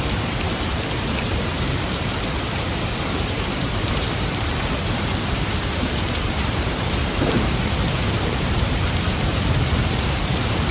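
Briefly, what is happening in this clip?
Thunderstorm: steady rain hissing throughout.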